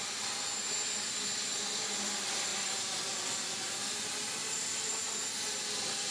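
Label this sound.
plasma cutter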